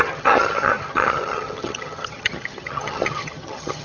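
Golden retriever panting faintly, a few quick breaths in the first second, then fading to near quiet.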